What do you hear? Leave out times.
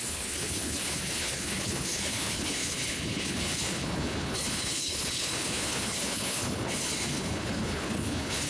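Freight cars rolling past on a curve, their wheels squealing high against the rails in squeals that come and go, over a continuous low rumble of the wheels on the track.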